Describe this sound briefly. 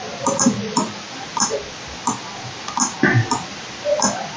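Computer mouse buttons clicking, quiet and irregular: about fifteen sharp clicks, several in quick press-and-release pairs, as an ellipse is drawn and placed in a drawing program.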